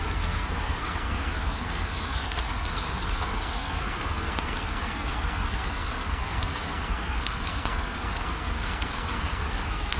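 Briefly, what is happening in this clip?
Steady background hiss with a high, rapidly repeated chirping running through it and a low hum underneath.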